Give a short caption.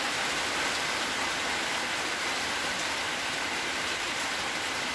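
A steady, even hiss of noise, like rain, with two faint, steady high tones running through it.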